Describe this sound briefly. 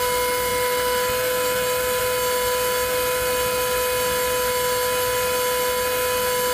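Steady electric hum of a Bohning cresting machine's small motor spinning an arrow shaft, with two steady high tones over it.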